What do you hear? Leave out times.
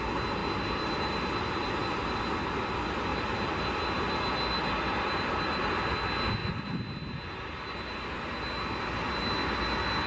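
Twin turboprop engines of an Embraer EMB-110 Bandeirante running as it taxis: a steady engine rush with a high, thin turbine whine.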